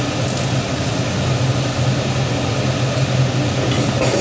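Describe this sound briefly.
A steady machine hum throughout, with a few light clinks and knocks of kitchen utensils and dishes being handled.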